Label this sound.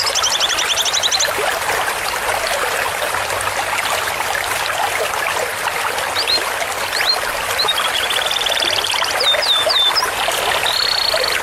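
songbird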